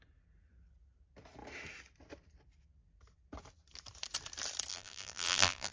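A trading-card pack wrapper being torn open by hand, crinkling and ripping. A brief rustle comes about one and a half seconds in, and the tearing starts in earnest about three and a half seconds in, loudest near the end.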